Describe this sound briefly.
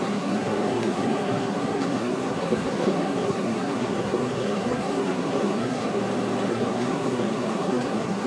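Steady humming background noise of a running kitchen appliance or fan.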